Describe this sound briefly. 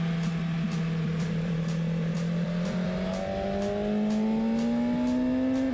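BMW S1000RR's inline-four engine heard from onboard at track speed, its pitch rising and falling through the corners.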